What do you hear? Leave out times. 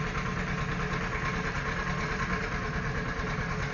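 Hydraulic excavator's diesel engine running steadily with an even low throb while the machine hoists a motorcycle on its boom.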